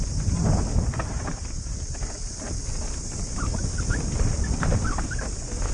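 Santa Cruz mountain bike descending a dry, rough dirt downhill trail, heard from a helmet camera: a constant rumble of wind and tyres over dirt and rock, with many quick knocks and rattles from the bike over bumps.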